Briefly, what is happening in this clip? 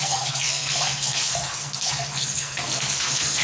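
Water splashing and pouring as a person washes for wudu, Islamic ablution, at a tiled bathroom water basin.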